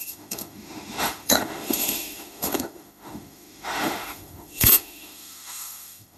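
Bassoon reed-making tools handled among wired reed blanks: a few scattered sharp metallic clinks, one much louder about two-thirds through, with soft rustling between.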